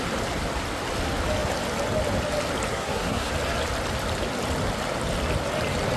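Floodwater rushing over a road in a steady, even stream, getting a little louder near the end.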